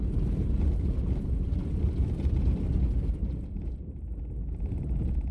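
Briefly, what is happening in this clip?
Car driving on a gravel road.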